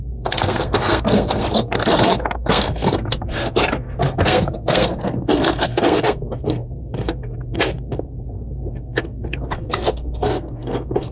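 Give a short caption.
Cardboard jigsaw puzzle pieces being handled and slid across a table: irregular clicks and scrapes that come in busy flurries, with sparser stretches between.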